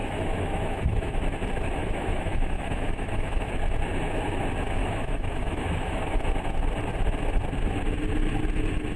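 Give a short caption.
Running noise of a passenger train coach at speed, heard from inside the carriage: a loud, steady rumble and hiss of wheels on rail.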